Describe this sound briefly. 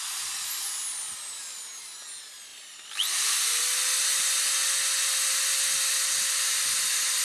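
Power drill boring holes through metal jar lids backed by a block of wood.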